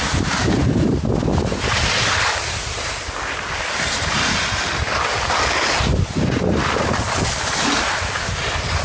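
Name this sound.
skis on snow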